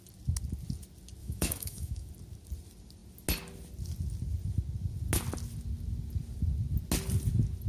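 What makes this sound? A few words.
sledgehammer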